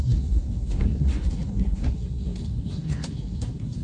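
Low, steady rumble of a car heard from inside its cabin, with a few faint clicks.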